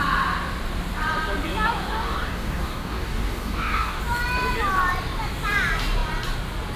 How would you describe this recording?
Walking in the temple, Traffic sound, sound of birds, The plane flew through